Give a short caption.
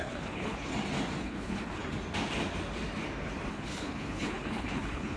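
An R160B New York City subway train running at speed, heard from inside the car: a steady rumble of wheels on rail, with frequent irregular clicks as the wheels pass over rail joints.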